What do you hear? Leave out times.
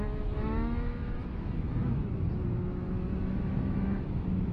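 Yamaha MT-09's three-cylinder engine under hard acceleration in its sharpest throttle mode.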